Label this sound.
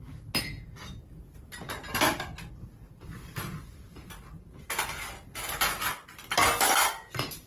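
dishes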